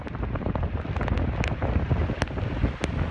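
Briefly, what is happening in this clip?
Hail and rain pelting a car's roof and windows, heard from inside the moving car: a dense, irregular patter of sharp hits over a low rumble.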